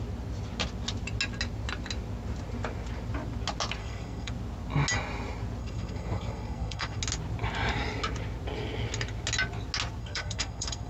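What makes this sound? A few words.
wrench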